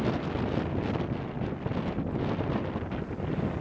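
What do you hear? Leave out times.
Strong wind buffeting the microphone: a loud, steady rushing, with a few short dips in level.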